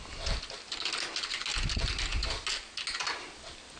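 Typing on a computer keyboard: a run of quick, uneven key clicks as a short command is typed, over a faint steady hiss.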